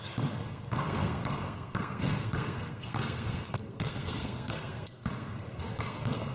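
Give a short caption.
Two basketballs dribbled at once on a sports-hall floor, bouncing in a steady, fast rhythm of sharp thuds, the balls alternating hand to hand.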